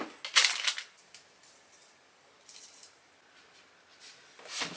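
Items being handled and set down: a few short knocks and rustles, sharpest about half a second in, with more rustling near the end.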